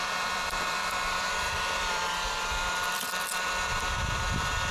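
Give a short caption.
Heat gun running steadily.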